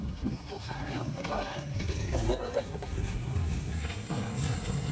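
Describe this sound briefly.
Tractor engine running steadily while driving on the road, mixed with heavy wind rush on the microphone.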